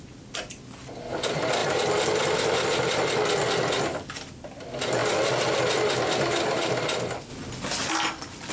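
Singer Heavy Duty household sewing machine stitching in two runs of a few seconds each, with a brief stop between them. A sharp click comes near the end.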